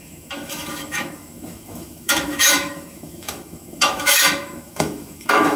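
Metal spatula scraping across a flat iron griddle plate in four short strokes, the middle two loudest, as it slides under pancakes to turn and move them.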